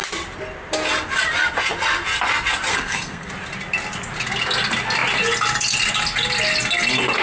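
Metal ladle scraping and clinking against a steel wok as food is stirred, with a quick run of strokes in the first half.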